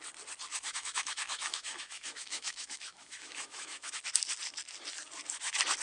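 Wet hands rubbing together with crushed Acacia longifolia (golden wattle) leaves and a little water, working up a soapy lather. The rubbing goes in quick, repeated strokes.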